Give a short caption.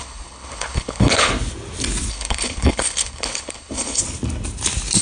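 Paper leaflets and a small plastic card case being handled and set down on a wooden table: scattered short rustles and clicks.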